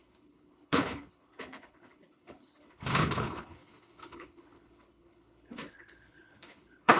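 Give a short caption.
Metal baking pans being handled and set down at a kitchen sink and counter: a handful of separate knocks and clatters with quiet gaps.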